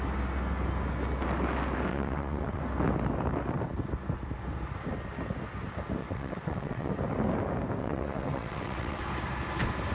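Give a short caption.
Wind buffeting the microphone in uneven gusts, with a steady low rumble underneath.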